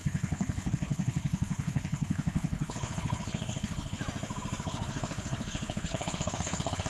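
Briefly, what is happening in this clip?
A small engine running steadily with a fast, even beat.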